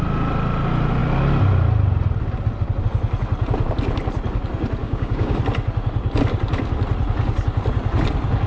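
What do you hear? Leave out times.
Motorcycle engine running as the bike rides slowly over a rough dirt track.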